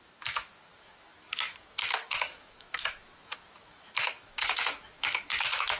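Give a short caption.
Mechanical keyboard typing, quick flurries of key clicks separated by short pauses, as code is being entered.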